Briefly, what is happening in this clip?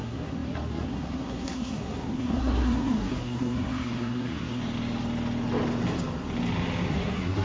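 Mercedes-AMG GLC 43 coupé's twin-turbo V6 running at low speed while the car is manoeuvred back and forth through a gateway.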